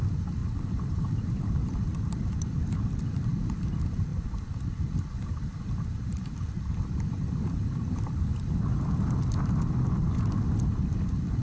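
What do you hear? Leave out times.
Wind buffeting an outdoor microphone.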